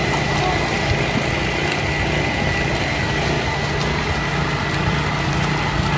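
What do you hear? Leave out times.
Steady machine drone: a low hum with a constant high-pitched whine over it, unchanging throughout.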